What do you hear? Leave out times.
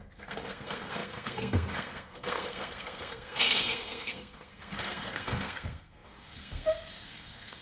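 Scissors snipping and a plastic bag of dried rice noodles crinkling, the stiff noodle bundle knocking against a stainless steel bowl.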